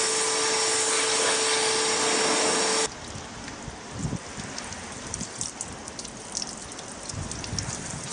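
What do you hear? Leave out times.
Pressure washer running with a steady pump hum under the hiss of its jet, rinsing snow foam off a car's paintwork.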